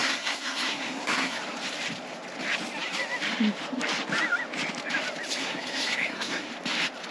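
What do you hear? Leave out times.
Snow shovels scraping and crunching into deep snow, an uneven run of short scrapes.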